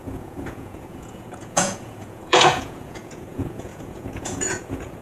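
Metal fork clinking on a ceramic dinner plate while eating: two sharp clinks a little under a second apart, about two seconds in, the second louder with a short ring, then a few lighter taps.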